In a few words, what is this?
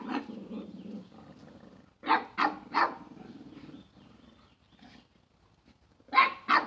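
dog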